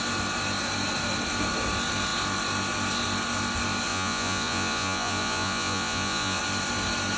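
Electric double-chamber maize grinder running steadily: a steady high-pitched whine over a low, pulsing hum.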